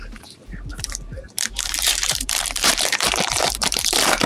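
Foil wrapper of a Panini Prizm Basketball retail pack being torn open and crinkled. It starts about one and a half seconds in as a dense crackle that runs on to the end, after near quiet with a few faint ticks.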